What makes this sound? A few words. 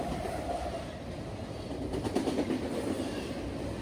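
freight train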